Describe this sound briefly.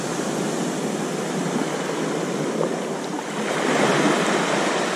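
Small waves lapping and washing up over a sandy beach at the water's edge.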